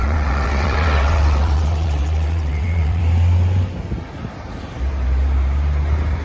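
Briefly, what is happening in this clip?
Heavy diesel engines of a Unimog, trucks and tractors driving slowly past close by, the rumble swelling as each one passes.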